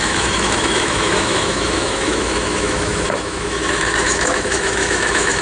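ILIFE A4 robot vacuum running steadily, its motor and brushes whirring as it drives back and forth against the edge of a cabinet. A single sharp knock comes a little past halfway.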